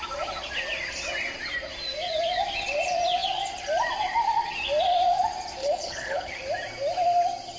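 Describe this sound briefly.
Many birds chirping and calling at once in a dense, continuous chorus of short high chirps.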